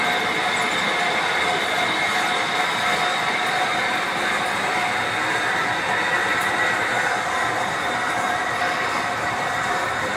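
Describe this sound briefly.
Metal lathe turning down the welded splice on a screw conveyor shaft: a steady running and cutting noise with a few constant high-pitched tones.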